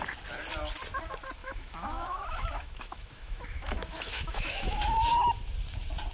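A flock of chickens clucking and calling while foraging, with one longer, slightly rising call about three-quarters of the way through.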